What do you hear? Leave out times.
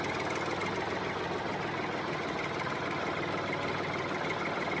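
A tractor engine idling steadily.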